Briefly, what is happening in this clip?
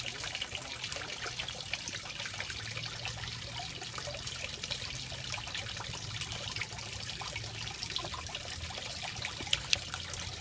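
Water trickling steadily into a garden koi pond, with a low steady hum underneath.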